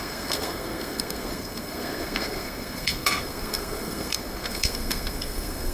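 Pieces of wood clicking and knocking against a small metal twig stove (a Bushbox XL) as they are set into it: a few light clicks and two sharp knocks, about three and five seconds in.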